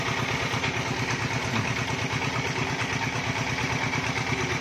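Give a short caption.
A small engine idling steadily close by, with an even rapid pulse.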